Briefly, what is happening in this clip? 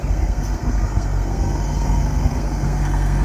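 Diesel engines of a Sonalika tractor and a JCB backhoe loader running steadily with a deep rumble.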